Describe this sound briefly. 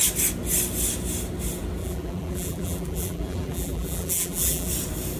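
Pololu Balboa balancing robot's small gearmotors and wheels making faint scratchy whirring against carpet in short bursts as it rocks to stay upright.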